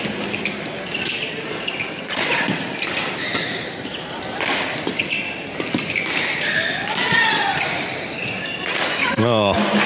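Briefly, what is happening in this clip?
Badminton rallies: rackets strike a shuttlecock again and again, giving sharp, irregular clicks, with pauses between points.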